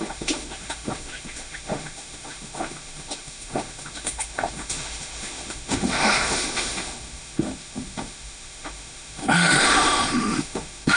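A man swigging whiskey straight from a glass bottle: faint gulping and wet mouth clicks, a noisy breath partway through, then a loud breath out about nine seconds in and a short second one near the end as he lowers the bottle.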